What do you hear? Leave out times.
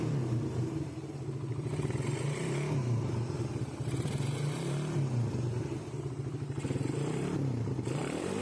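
Suzuki Satria FU 150's single-cylinder four-stroke engine, running on a PE28 carburetor and BRT CDI through its stock muffler.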